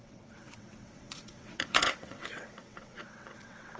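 Small hard plastic clicks and taps from a Nokia N73's casing and internal parts being handled and worked loose by hand, with a louder clatter of several clicks about two seconds in.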